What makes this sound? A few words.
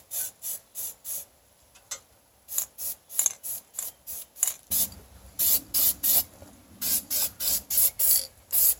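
spray can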